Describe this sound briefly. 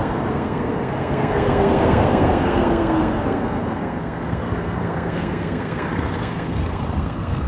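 Street traffic.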